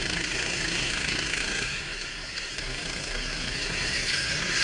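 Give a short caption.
Go-kart engine heard from on board, its pitch rising and falling with the throttle through the corners, under a loud steady hiss of wind and water spray off the wet track.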